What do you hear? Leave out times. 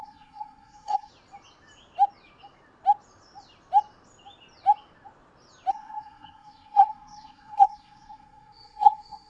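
Coppersmith barbet calling.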